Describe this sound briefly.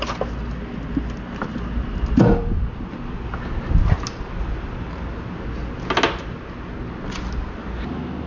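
Scattered metal clinks and knocks of hand tools and engine parts during cylinder head installation on an LS V8 block, over a low steady hum.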